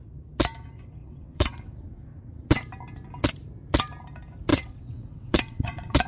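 Silver WE M92 gas blowback airsoft pistol firing about nine sharp shots, roughly one a second and coming faster near the end. Several shots are followed by a short metallic ring.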